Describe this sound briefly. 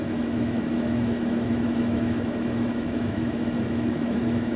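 Steady room hum.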